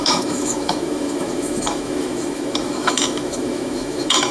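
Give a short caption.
Small metal tools and parts being handled: a series of about six sharp clinks and taps.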